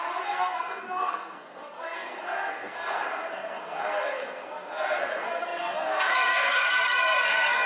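Shouting voices from the crowd and ringside over ground-and-pound. About six seconds in, a steady ringing tone starts suddenly and holds: the ring bell rung to signal the referee stopping the fight.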